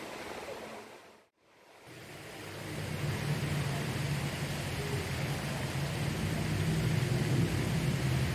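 Fountain water splashing, cut off about a second in. Then street traffic, with a vehicle engine running close by as a steady low hum that grows louder.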